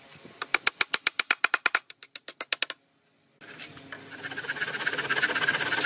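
Rapid, evenly spaced taps of a wooden block mallet driving a wooden dowel peg into a pine board, about nine a second for two seconds. After a short gap, a handsaw rasps steadily as it cuts the protruding dowel flush with the board's surface.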